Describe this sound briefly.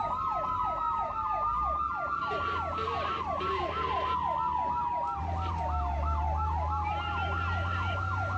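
Fire and rescue response sirens sounding continuously.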